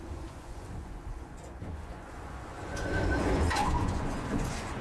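LUTZ passenger elevator car travelling with a low, steady hum, then arriving. About three seconds in there is a short beep and the car doors slide open with a louder rush of noise.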